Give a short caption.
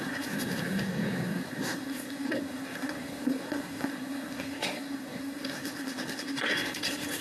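Knife cutting silver pomfret into pieces on a stainless steel plate: soft scraping with about ten sharp clinks as the blade or fish knocks the steel, some ringing briefly. A steady low hum runs underneath.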